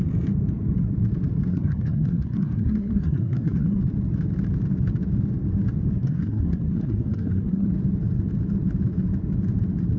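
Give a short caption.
Airbus A340-600's four Rolls-Royce Trent 500 engines spooling up to take-off thrust, heard inside the cabin.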